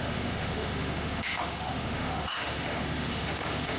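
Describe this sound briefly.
Cubed onion, green capsicum and dried red chillies sizzling steadily in hot oil with chopped garlic in a nonstick wok, stirred with a silicone spatula.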